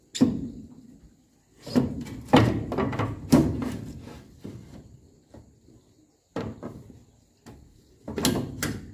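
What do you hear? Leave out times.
Thin wooden boards knocking, bumping and scraping against a wooden frame as they are pushed into place by hand, in irregular knocks and rubbing scrapes with a few sharper knocks.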